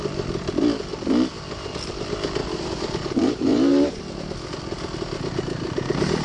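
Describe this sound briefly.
Beta dirt bike engine revving up and falling back again and again as the throttle is opened and closed.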